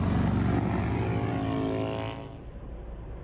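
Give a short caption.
A car passing close by, its engine note loud and falling in pitch as it goes past.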